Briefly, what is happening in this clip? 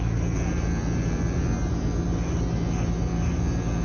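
Electric hair trimmer buzzing steadily as it cuts a baby's hair.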